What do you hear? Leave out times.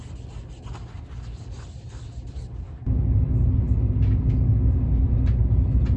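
A cloth rubbing and wiping a metal control knob from a Pioneer SX-1980 receiver, a soft scratchy scrubbing.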